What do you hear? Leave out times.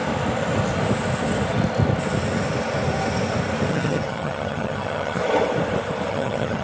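Metal lathe running while a parting tool cuts into a spinning bar under coolant.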